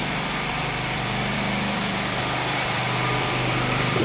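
A small engine running steadily, a low droning hum with no change in speed.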